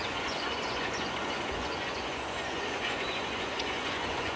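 Rebuilt Bulleid Battle of Britain class light Pacific steam locomotive working hard up the line, heard faintly from a distance as a steady wash of noise with a few faint high ticks.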